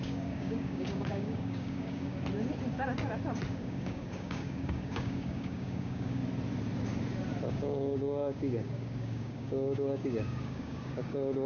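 A steady low mechanical hum runs throughout, with a few light clicks in the first half. A voice starts counting "one, two, three" over it about two thirds of the way in.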